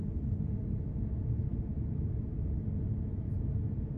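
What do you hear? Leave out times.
Steady low rumble with a constant hum, heard inside the cabin of a British Airways Airbus A350-1000 taxiing on the ground. Its Rolls-Royce Trent XWB engines are running at low taxi power.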